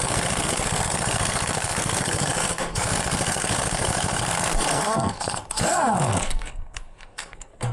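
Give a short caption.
Impact wrench hammering on the crankshaft pulley bolt of a DW12 2.2 HDi diesel engine.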